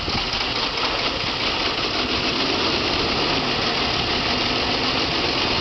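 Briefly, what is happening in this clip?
Jeep 4.0-litre inline-six idling with only three of its six cylinders firing, the other spark plugs pulled; it keeps running without stalling.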